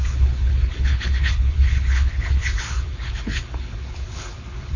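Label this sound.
paintbrush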